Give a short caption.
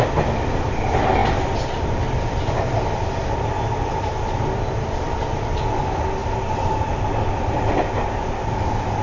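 Running sound of a Tobu 60000 series electric train travelling at speed: a steady low rumble of wheels on rail, broken by occasional rail-joint clacks.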